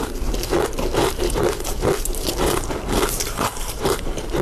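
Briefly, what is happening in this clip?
Close-miked biting and chewing of green-powder-coated ice chunks: a dense, continuous run of crisp crunches and cracks as the pieces are bitten and crushed between the teeth.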